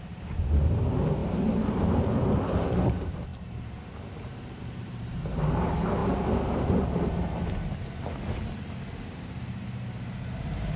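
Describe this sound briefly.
2022 Chevrolet Silverado ZR2's 6.2-litre V8 revving under load in three surges as the truck climbs a loose, rocky hill, with tyres crunching and spinning on gravel.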